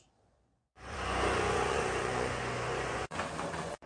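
A motor engine running close by, loud and steady. It starts about a second in after near silence and cuts off abruptly about three seconds in.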